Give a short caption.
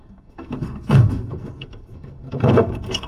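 Metal gas manifold pipe of a gas furnace being worked into place against the burner assembly and sheet-metal cabinet: irregular knocks, clanks and rattles, about half a dozen of them loud.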